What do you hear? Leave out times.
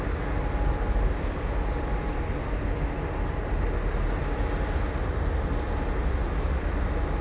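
Heavy machinery running with a steady, loud roar and a deep rumble, a faint steady tone riding above it.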